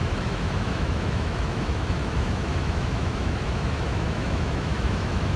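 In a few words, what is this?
noise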